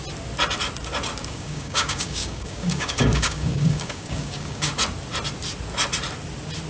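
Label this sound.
cross stitching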